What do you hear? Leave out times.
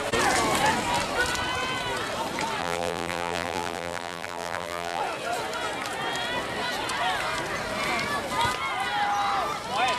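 Spectators and young players shouting and cheering.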